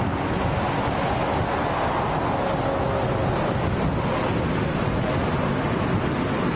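Turbofan engines of an Airbus A320-family airliner running as it rolls along the runway: a steady rushing noise, mixed with wind rumbling on the microphone.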